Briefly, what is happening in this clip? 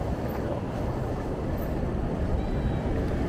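Steady city street noise heard from a moving bicycle: a dense low rumble of traffic mixed with wind on the camera's built-in microphone.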